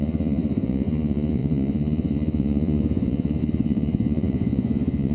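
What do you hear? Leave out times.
Small off-road engine running steadily at an even speed, heard from the moving vehicle.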